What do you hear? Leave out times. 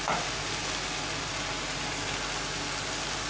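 Raw basmati rice being stirred into mushroom masala in a hot frying pan with a wooden spatula: a steady sizzle of frying.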